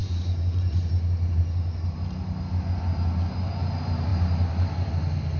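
A SunRail bi-level commuter train rolling past over a street grade crossing, with the diesel locomotive pushing at the rear. Throughout there is a steady low drone with rumbling rail noise.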